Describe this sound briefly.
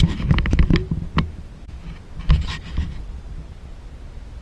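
Handling noise from fingers rubbing and tapping on the camera.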